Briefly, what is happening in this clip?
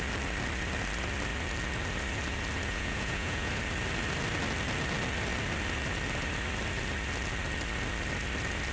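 Steady engine noise of an aircraft in flight, heard from inside the cabin: a loud, even deep drone with a thin steady whine above it.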